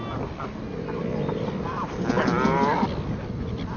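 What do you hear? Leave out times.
Birds calling at a pelican nesting colony.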